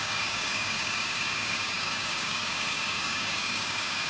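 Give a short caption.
A few sharp clicks.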